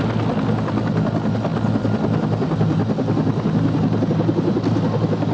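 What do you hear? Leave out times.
Helicopter flying, its rotor beating fast and steadily over the engine's hum.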